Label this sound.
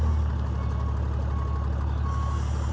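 truck engine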